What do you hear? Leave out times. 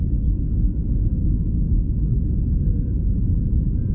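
Steady low rumble of jet airliner cabin noise, the engines and rushing air heard from inside the passenger cabin.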